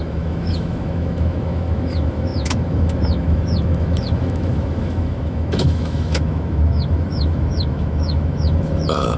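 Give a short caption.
Car cabin sound on the move.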